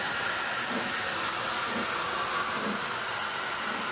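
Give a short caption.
Steam hissing steadily from standing narrow-gauge steam locomotives.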